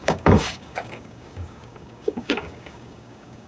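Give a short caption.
Mountain bike tyre worked onto its rim by hand, with scattered knocks and rubs of rubber and metal.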